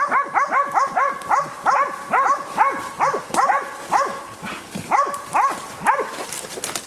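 Bay dogs barking steadily at a wild hog they have bayed, in quick short barks at about four a second. The barking stops about five and a half seconds in.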